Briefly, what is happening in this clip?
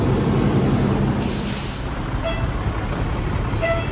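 Fire engine's diesel engine running steadily with a low hum.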